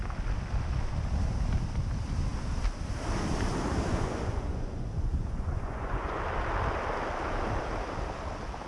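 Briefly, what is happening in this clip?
Strong wind buffeting the microphone over ocean surf breaking on the shore.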